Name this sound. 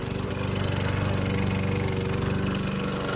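lawn mower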